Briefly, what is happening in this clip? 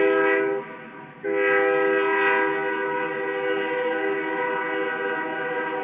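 Locomotive air horn sounding a chord of several notes in long blasts.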